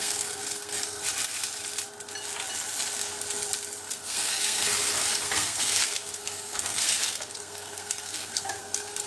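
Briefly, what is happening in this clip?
Fresh green beans sizzling as they are laid onto a smoking-hot ridged cast iron grill pan.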